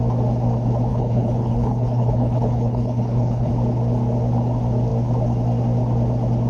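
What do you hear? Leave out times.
Aquarium pump humming steadily: a low hum with a rougher buzz above it.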